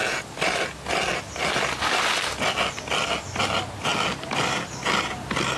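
A fresh coconut half being scraped against a coconut grater, shredding out its white flesh in rhythmic rasping strokes about two a second. One longer, louder stroke comes a little after one and a half seconds in.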